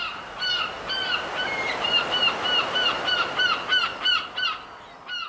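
Birds calling: a fast series of short, repeated calls, about three a second, over a steady hiss. The calls thin out near the end.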